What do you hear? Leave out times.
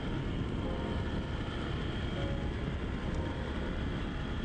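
Honda PCX125 scooter under way: its single-cylinder four-stroke engine running steadily beneath a loud, even rush of wind and road noise at a handlebar-mounted camera.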